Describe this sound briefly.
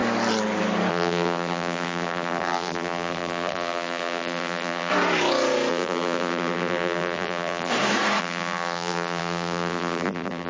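GT race cars driving past one after another on a public road, engines revving. Their pitch repeatedly climbs as they accelerate through the gears and drops away as they go by.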